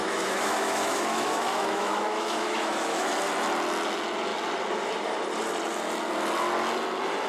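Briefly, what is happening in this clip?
Historic sports racing cars, Lola T70 Mk3B Chevrolet V8s among them, accelerating at full throttle one after another out of a hairpin. Their engine notes climb through the gears and overlap. The sound is very loud and continuous.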